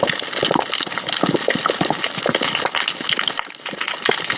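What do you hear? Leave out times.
Coral reef heard underwater: a dense, continuous crackle of countless short, sharp clicks from snapping shrimp.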